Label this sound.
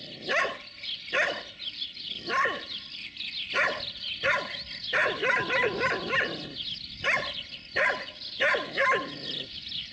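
dog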